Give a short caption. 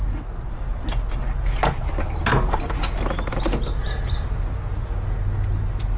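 Hands handling an engine-bay wiring harness and its plug connectors: scattered short clicks, rubs and rustles of plastic and wire over a steady low hum.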